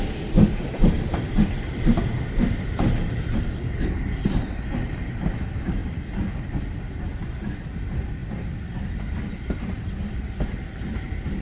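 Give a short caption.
Q class steam locomotive pulling away.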